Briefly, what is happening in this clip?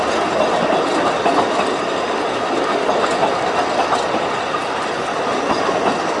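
Narrow-gauge steam train running, heard from an open carriage window: a steady rumble with wheels clicking over the rail joints.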